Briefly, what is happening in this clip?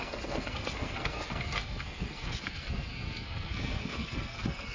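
Mountain bike descending a rocky trail: tyres rolling over rock with a constant rumble and many short knocks and rattles, and wind on the microphone.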